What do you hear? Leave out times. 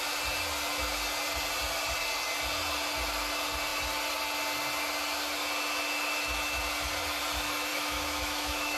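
A handheld hot-air blower, of the kind used to work and move epoxy resin, running steadily with a constant rushing sound and a steady hum.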